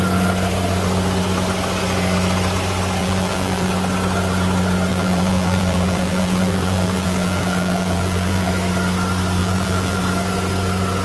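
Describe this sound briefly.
Engine of a farm machine running steadily at low speed as it works a field, a constant low hum that dips briefly a couple of times.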